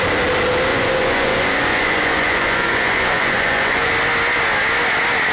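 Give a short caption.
Super late model dirt racing car's V8 engine at racing speed, heard on board and very loud. The pitch climbs and falls several times as the car accelerates and lifts through the laps.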